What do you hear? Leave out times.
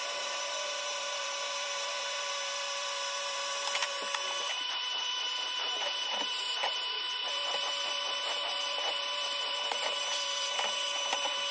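Steady electrical hum made of several held tones that drop out and return a few times, with scattered faint clicks.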